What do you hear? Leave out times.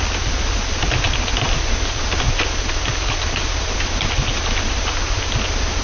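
Computer keyboard typing.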